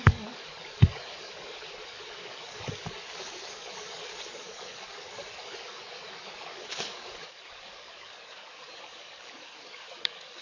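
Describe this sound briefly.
Shallow stream trickling steadily over rocks.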